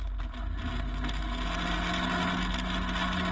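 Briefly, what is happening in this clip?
Mitsubishi Lancer Evolution IX rally car's turbocharged 2.0-litre four-cylinder engine running hard, heard from inside the cabin over steady low rumble and tyre noise on gravel.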